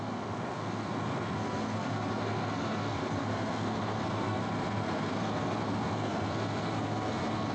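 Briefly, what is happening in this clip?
Stainless-steel electric hand dryer running: a steady rush of blown air over a low motor hum.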